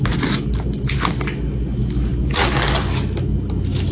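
Clear plastic food packs of pork taco filling crinkling as they are handled and set down on a stack, in a few short rustles, the longest about two and a half seconds in.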